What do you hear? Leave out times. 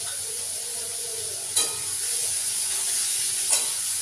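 Diced potatoes and onion sizzling as they fry in a metal kadai, stirred and scraped with a metal spatula.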